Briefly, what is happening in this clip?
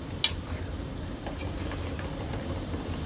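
Metal ladle stirring chicken in oil in an aluminium pot, with a few sharp clicks of the ladle against the pot.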